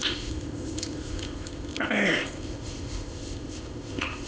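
A few sharp lip smacks from a person eating: one shortly after the start, one about two seconds in followed by a brief falling voice sound, and one near the end.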